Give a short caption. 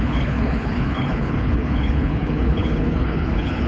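Hong Kong double-deck tram (tram 172, an AC-drive trial car) standing at a stop, heard from on board: a steady rumble mixed with passing street traffic.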